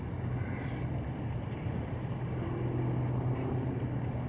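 A steady, low motor hum under a rumble of wind and water.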